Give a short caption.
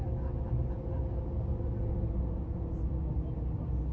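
Interior of a Bristol RELH coach under way.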